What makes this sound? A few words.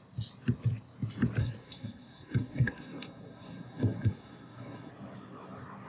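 keyboard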